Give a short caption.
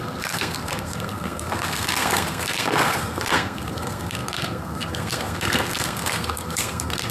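Crinkly plastic granola-bar wrappers rustling and crackling in irregular bursts as a handful of wrapped bars is handled and set down in a pile.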